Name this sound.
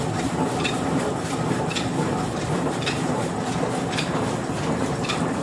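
oil mill machine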